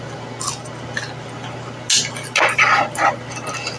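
Eating sounds from a crispy fried pork chop: scattered short crunches and mouth clicks, a few louder crackles about one and a half to three seconds in.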